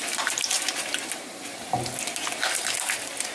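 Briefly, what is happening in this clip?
Silicone spatula stirring runny scrambled eggs in a nonstick frying pan.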